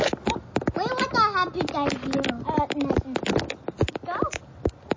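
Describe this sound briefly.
Fingers tapping and rubbing on a phone's microphone, making a dense run of sharp clicks and crackles.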